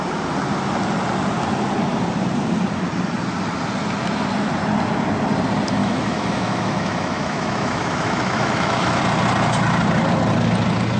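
Steady low engine rumble of a motor vehicle, swelling to its loudest about nine seconds in and then easing off.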